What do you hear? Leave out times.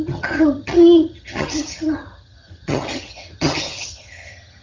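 A young boy's voice in short, playful bursts of vocal noises.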